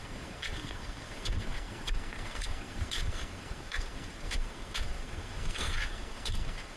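Ski touring gear on firm snow: sharp clicks and ticks about every half second as poles plant and skis and bindings step, with a short crunching scrape of snow about five and a half seconds in.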